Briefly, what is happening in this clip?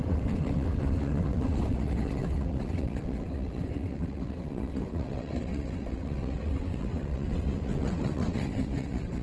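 Freight train rolling past close by: a steady heavy rumble of loaded freight cars with steel wheels clicking over the rail joints.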